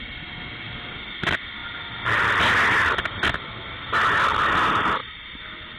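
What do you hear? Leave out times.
Wind rushing over the camera microphone in loud gusts during a zip-line ride, with the trolley's pulley running along the steel cable as a faint whine that slowly falls in pitch as the ride slows. A few sharp knocks come in between.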